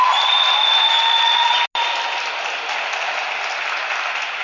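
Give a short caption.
Audience applause in a large arena with sparse stands.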